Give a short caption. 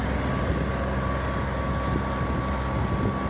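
John Deere 5045 4x4 tractor's diesel engine working steadily under load as it pulls a sack-weighted disc harrow through the soil.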